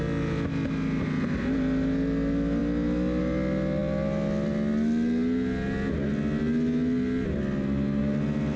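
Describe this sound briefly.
Sport motorcycle engine at track speed, heard from on the bike.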